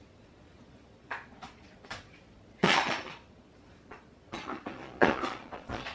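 Kitchen utensils and containers being handled and set down: a string of clacks and knocks, the loudest clatter about three seconds in.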